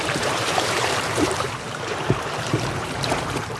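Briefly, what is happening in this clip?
Small waves lapping and washing over the rocks at a lake's edge, a steady wash with a few faint small knocks.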